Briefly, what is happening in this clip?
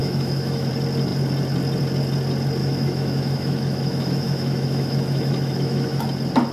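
Milling machine running, a small end mill cutting an aluminium block held in a machine vise: a steady mechanical hum with a thin high whine.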